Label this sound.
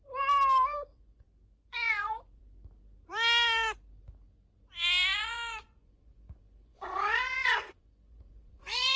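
cat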